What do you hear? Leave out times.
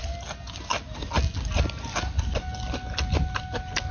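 Close-up eating sounds: irregular wet chewing and mouth clicks from a man eating rice and raw vegetables, over a low rumble of wind on the microphone.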